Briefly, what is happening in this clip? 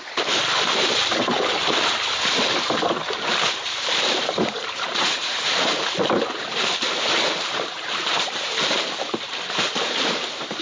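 Water splashing and sloshing without pause, in many short irregular splashes, as of someone working through shallow stream water.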